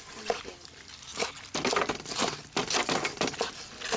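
Cleaver chopping wood ear mushrooms on a thick wooden chopping board. Two single knocks come first, then a little under two seconds in a quick, even run of chops, about four a second.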